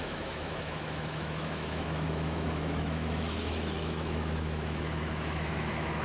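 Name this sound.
bus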